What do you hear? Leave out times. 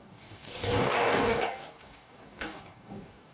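Plastic hose caps and fittings being handled and screwed onto a sprayer's Y-splitter connections. A run of small clicks and rattles comes first.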